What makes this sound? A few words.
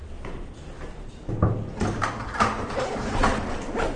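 door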